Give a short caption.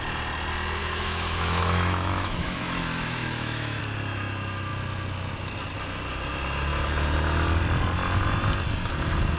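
Yamaha Lander 250's single-cylinder four-stroke engine heard from onboard while riding. It revs up and eases off several times as the bike accelerates and slows between corners, over a steady rush of wind noise.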